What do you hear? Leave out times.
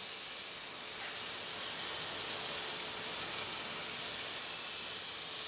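A power tool running steadily in long stretches with a few brief dips, its sound a strong high hiss.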